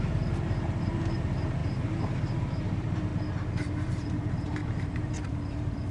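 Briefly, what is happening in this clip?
Chevrolet Silverado's 8.1-litre Vortec V8 idling in drive, heard from inside the cab, running rough with an uneven low pulsing: the engine is misfiring under load.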